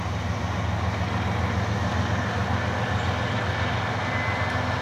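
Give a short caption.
Two CSX diesel locomotives running as they haul a coal train of hopper cars across a steel girder viaduct.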